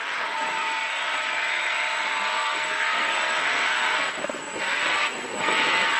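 Polaris RZR side-by-side's engine running steadily under throttle as it drives over a dirt track, heard from on board with wind and rough-ground noise; the engine sound dips briefly twice, about four and a half and five and a half seconds in.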